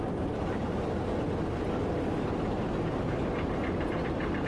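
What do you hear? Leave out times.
Steady low drone and rumble of the passenger ferry Hotspur IV's diesel engine, heard from the open deck while under way.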